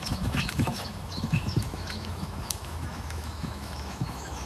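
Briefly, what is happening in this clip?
Hoofbeats of a ridden horse cantering on a soft all-weather arena surface.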